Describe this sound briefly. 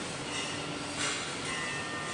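Steady factory machinery din with a low hum, with brief high-pitched metallic squeaks coming and going.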